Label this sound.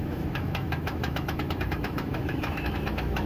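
spatula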